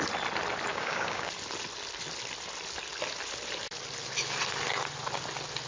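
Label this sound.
simmering pot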